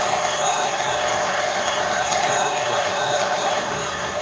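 Tilt-head stand mixer running steadily at high speed with a wire whisk, whipping egg whites into meringue that is still short of stiff peaks. Its motor hum changes and starts to wind down near the end as it is switched off.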